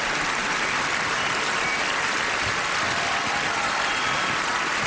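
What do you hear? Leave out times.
Large theatre audience applauding and cheering steadily, with a few whistles.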